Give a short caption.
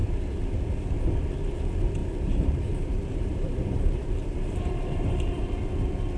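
Passenger train carriage running along the track: a steady low rumble throughout.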